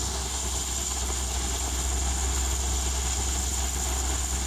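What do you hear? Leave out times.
Steady outdoor background drone: an even, high-pitched hiss with a low rumble underneath, unchanging throughout, with no distinct bird calls.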